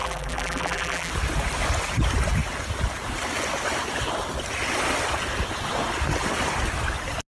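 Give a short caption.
Small waves lapping along a bay shoreline.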